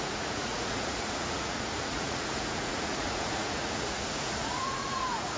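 FlowRider sheet-wave machine running: pumped water rushing in a thin sheet up the padded ride surface, a loud, steady waterfall-like rush. Near the end, a brief tone rises and falls over it.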